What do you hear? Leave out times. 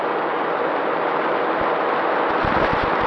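Wind rushing and buffeting over an onboard camera microphone on a model plane in flight, with rapid uneven low thumps. Under it the plane's brushless electric motor and 7x5 propeller drone steadily.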